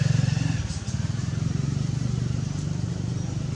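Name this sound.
engine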